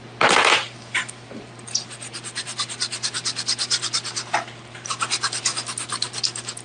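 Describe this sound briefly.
Lemon rind rubbed up and down a handheld stainless-steel rasp grater (zester), in about six runs of quick scraping strokes with short pauses between.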